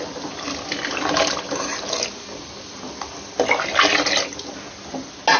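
Thick coconut milk poured into a steel pot of cooked split mung dal, splashing and gurgling in spells. A single sharp knock near the end.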